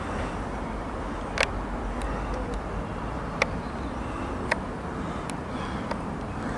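Distant jet engine noise from an Airbus A320-232 descending overhead, a steady even rush. Sharp clicks are scattered through it, the loudest about one and a half seconds in.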